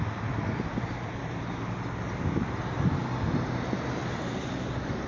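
Steady outdoor hiss and hum of distant city traffic, with some wind on the microphone.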